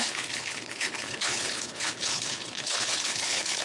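Clear plastic packaging bag crinkling irregularly as it is opened and handled, over a steady hiss of heavy rain pouring.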